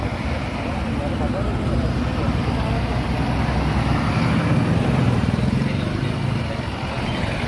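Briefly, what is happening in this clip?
Street traffic with motor vehicle engines running and passing, and people's voices in the background.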